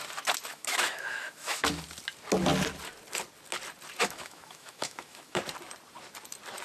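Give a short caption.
Upright wooden log posts being rocked and wrenched loose from the ground by hand: repeated wood-on-wood knocks, creaks and scraping.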